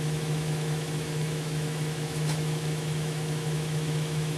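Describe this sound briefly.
A steady machine hum.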